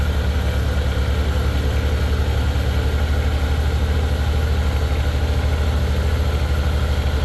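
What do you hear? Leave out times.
Vehicle engine running steadily under way: a loud low drone with a fast, even pulse.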